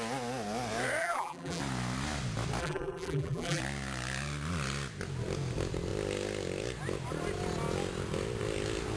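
Off-road dirt bikes racing past close by, their engines revving, with the pitch rising and falling with the throttle.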